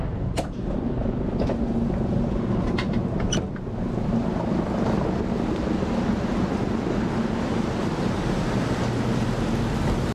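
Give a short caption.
The barn's feeding-system machinery running steadily after being switched on at its push-button panel.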